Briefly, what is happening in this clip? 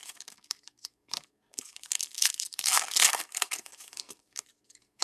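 Foil trading-card pack wrappers crinkling and tearing, and glossy chrome cards being slid and thumbed through in the hands.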